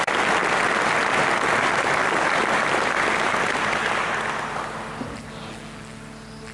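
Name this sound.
applause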